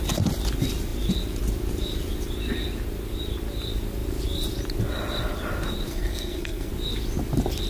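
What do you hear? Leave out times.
A high, even chirp repeating quickly and steadily throughout, typical of an insect calling. Baby vervet monkeys handle and clamber over the camera, making scattered rustles, taps and knocks.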